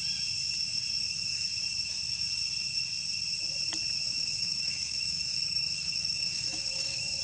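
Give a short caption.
Steady, high-pitched insect chorus, several unbroken trills at different pitches layered together, over a low rumble, with a couple of faint clicks.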